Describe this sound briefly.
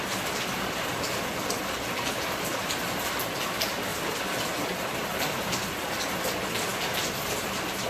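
Steady rain: a continuous even hiss with many small, sharp drop ticks scattered through it.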